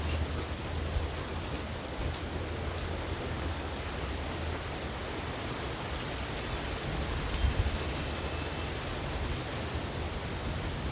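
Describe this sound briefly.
Steady, high-pitched insect drone, unbroken throughout, over a faint low rumble.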